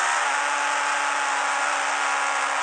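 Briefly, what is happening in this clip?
Suzuki GSX-R1000 inline-four engine running hard at high revs, heard from onboard.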